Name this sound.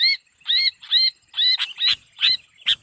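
bulbul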